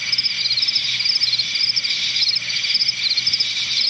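Crickets chirping in short, evenly repeated trills, about two a second, over a steady high insect drone.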